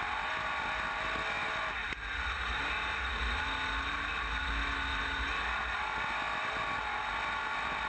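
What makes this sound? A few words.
race car engine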